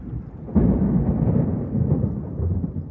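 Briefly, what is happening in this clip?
Thunder over steady rain.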